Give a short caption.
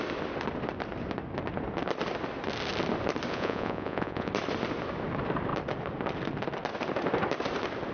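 Many fireworks and firecrackers going off across a city at once: a dense, unbroken run of bangs and crackles with no pauses.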